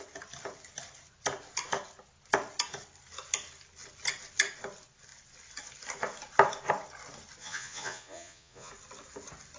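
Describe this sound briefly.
Metal wire whisk beating thick hung curd in a glass bowl, whipping it smooth: irregular clinks and scrapes of the wires against the glass.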